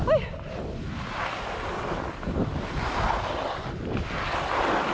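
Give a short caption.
Skis scraping and carving over packed snow during a downhill run, the noise surging and easing with each turn, under heavy wind buffeting the camera microphone.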